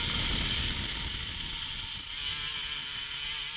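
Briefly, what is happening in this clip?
Racing kart engine under full throttle.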